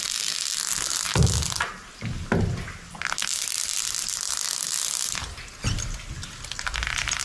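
Polyurethane foam subfloor adhesive hissing out of a foam gun's long nozzle in three spells that start and stop as the trigger is pulled and released. A few heavy thumps come between them, the loudest about a second in.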